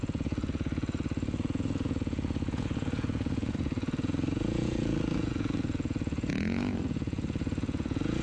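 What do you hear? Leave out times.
Husqvarna 450 single-cylinder four-stroke dirt bike engine under way, its note rising and falling repeatedly as the throttle is opened and closed, with wind noise over it.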